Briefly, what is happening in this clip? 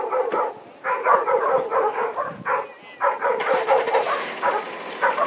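A Bouvier des Flandres herding dog barking over and over in rapid bursts.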